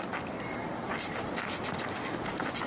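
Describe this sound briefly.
Shiba Inu puppy's paws digging and scraping at snow: a quiet, irregular run of short crunching scratches.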